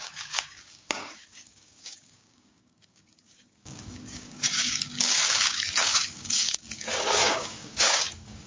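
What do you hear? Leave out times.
Hands and a utensil working homemade biscuit-and-tempe fishing bait in a container: scattered knocks and clinks against the container.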